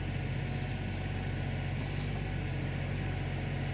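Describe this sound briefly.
Kioti DK4510 tractor's diesel engine running at a steady speed, with a few short sharp clicks and knocks over it.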